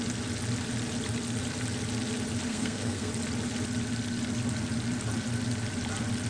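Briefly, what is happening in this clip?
Breaded red grouper pieces deep-frying in a cast iron skillet of hot oil, a steady crackling sizzle of bubbling oil. A steady low hum runs underneath.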